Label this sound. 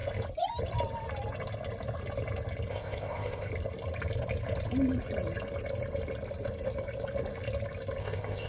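water tap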